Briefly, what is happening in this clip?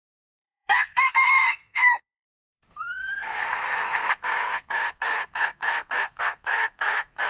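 Red junglefowl calling.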